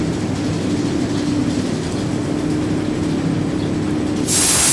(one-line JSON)
{"title": "Brinchang, Pahang, Malaysia - drone log 21/02/2013 a", "date": "2013-02-21 12:20:00", "description": "Sungai Palas, Boh Tea production factory, tea processing\n(zoom h2, build in mic)", "latitude": "4.52", "longitude": "101.41", "altitude": "1490", "timezone": "Asia/Kuala_Lumpur"}